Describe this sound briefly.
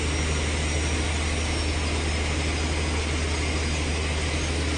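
Handheld grinder running steadily while grinding the carbide buttons of a borewell button drill bit. A constant hiss of grinding sits over a low steady hum.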